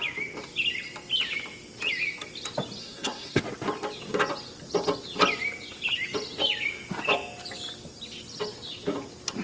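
Repeated sharp metal clicks and clacks of hydraulic quick-connect couplers being handled and pushed together on a tractor loader's third-function lines, with a bird chirping again and again in the background.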